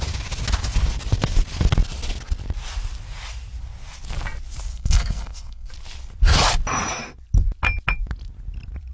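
Close-up food-prep sounds: a knife slicing through soft bread rolls in a metal baking pan, with scrapes and quick taps, then shredded cheese being handled, with a brief louder noise about six seconds in.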